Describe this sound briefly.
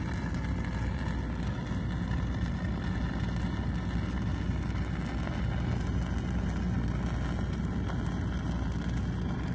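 Stick-welding arc burning on a steel pipe joint: a steady crackle and hiss from the electrode, over a steady low hum.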